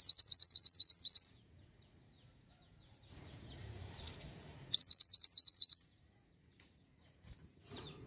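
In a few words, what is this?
songbird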